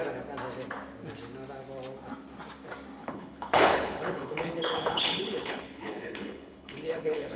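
Celluloid-style table tennis ball clicking off rubber bats and the table top in a rally, a series of short sharp ticks a fraction of a second to about a second apart, the loudest about three and a half seconds in.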